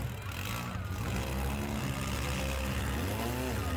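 Demolition derby cars' engines running, with one revving up and back down about three seconds in.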